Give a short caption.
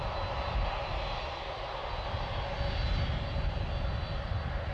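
Japan Airlines Boeing 767's two General Electric CF6 turbofan engines running at taxi power as the airliner taxis past.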